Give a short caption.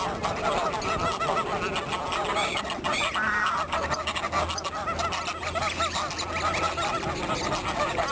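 A crowd of waterfowl calling, many calls overlapping without a break.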